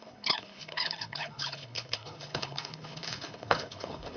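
Kitchen knife slicing packing tape on a cardboard parcel, then the box flaps being pulled and torn open: a run of scratchy crinkles, rips and sharp clicks.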